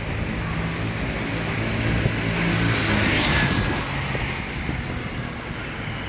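Street traffic: a car and a motorbike pass close by. There is a low engine hum, and engine and tyre noise swells to a peak about three and a half seconds in, then fades.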